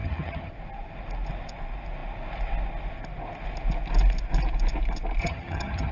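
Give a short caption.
Mountain bike descending a rough dirt trail, heard from a helmet-mounted camera: wind buffeting the microphone over the rolling tyres and the bike's rattle.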